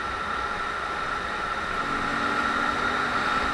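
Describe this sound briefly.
Honda MSX125's single-cylinder four-stroke engine running under way, with wind and road noise rushing over a microphone on the moving bike. Its pitch rises briefly a few times as it pulls between corners.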